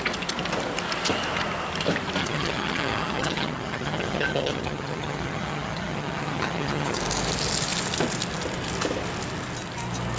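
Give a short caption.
Noodles being stir-fried in a wok over a gas burner: a steady sizzle with many quick clicks and scrapes of a metal spatula against the wok.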